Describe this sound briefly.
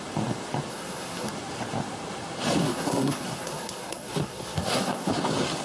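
Webbing straps and buckles on a dry bag being handled and adjusted on an inflatable packraft: rustling and scraping.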